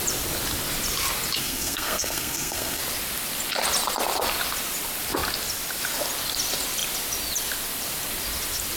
Soundscapes > Nature
Poás Volcano Wildtrack
This ambience was recorded next to the volcano's crater.